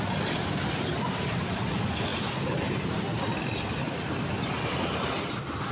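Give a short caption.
Street traffic.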